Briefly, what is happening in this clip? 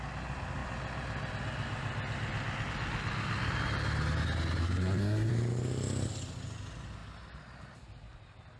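Heavy trucks' diesel engines, V8s with custom exhaust pipes, revving and pulling past one after another.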